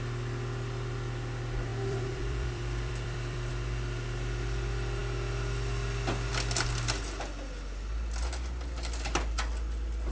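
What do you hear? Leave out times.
Heavy machinery running with a steady engine hum as a wheel loader sets a scrap car onto the bed of a car crusher.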